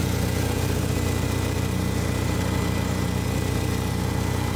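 Vehicle engine idling steadily, heard from underneath at the muffler, its exhaust pulses puffing out of a leak: a crack along the muffler.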